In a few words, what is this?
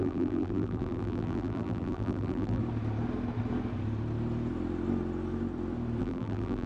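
motorcycle engine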